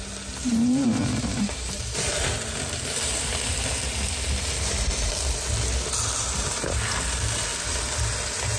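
Sausages and corn sizzling on a grill over a small open fire, a steady crackling sizzle.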